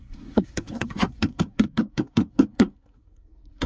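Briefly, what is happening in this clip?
Water pouring out of a plastic container into a plastic colander and draining through it, straining a catch of whitebait.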